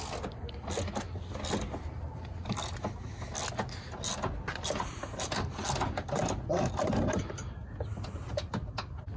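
Metal seatbelt hardware being handled and fitted at the base of a pickup truck's seat: irregular small clicks, clinks and knocks, loudest a little past the middle.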